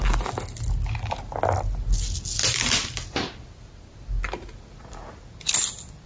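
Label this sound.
handling noises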